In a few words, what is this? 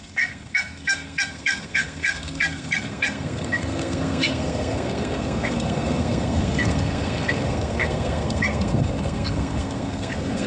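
goose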